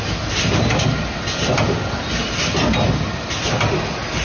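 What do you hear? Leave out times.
Four-colour CNC automatic glass-bottle screen printer running: a quick, uneven run of mechanical clacks and knocks from its moving fixtures, over a steady machine hum.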